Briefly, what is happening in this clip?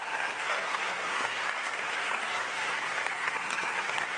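Audience applauding steadily: a dense mass of many hands clapping.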